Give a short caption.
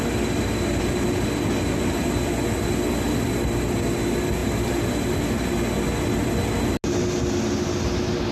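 Steady running noise of a train in motion, heard from inside a carriage at an open window.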